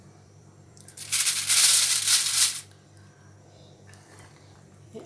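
Fruit being tipped into a glass bowl of cut fruit and orange juice: a rustling, pattering burst about a second and a half long, starting a little over a second in, over a steady low hum.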